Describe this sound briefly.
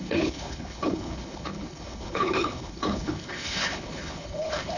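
Knocks and clinks of pots being lifted and set down on a concrete wall.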